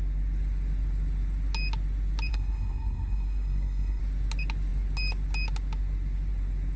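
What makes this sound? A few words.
car engine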